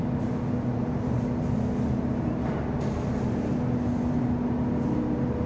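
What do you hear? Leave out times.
Tea processing machinery running in a factory: a loud, steady mechanical hum with a constant low drone.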